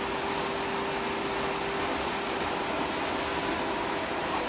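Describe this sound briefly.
Electric blower fan of an inflatable tube man (air dancer) running steadily with a constant hum.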